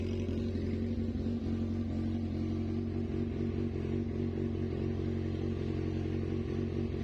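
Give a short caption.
2012 Kawasaki Z1000's 1043 cc inline-four running through an Akrapovic full-system megaphone exhaust, idling steadily.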